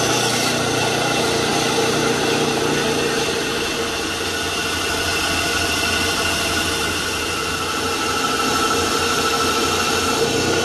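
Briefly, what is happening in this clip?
Bandsaw running steadily, its blade cutting through a thick block of wood.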